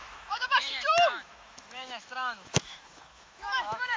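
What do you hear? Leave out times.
Young footballers shouting short calls to each other across the pitch, in several groups of high-pitched shouts, with four sharp knocks of the ball being kicked.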